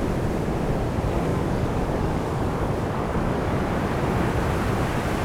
Taitung City, Taiwan - sound of the waves at night
Sitting on the beach, The sound of the waves at night, Zoom H6 M/S
16 January, 18:36